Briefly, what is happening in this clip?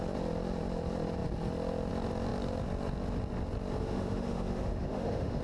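Dirt bike engine heard from the rider's helmet, pulling along a dirt trail, its note rising and falling with the throttle and dropping at several gear changes.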